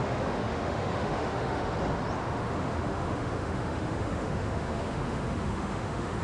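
Steady rush of a river flowing over rocks and a weir, an even unbroken noise.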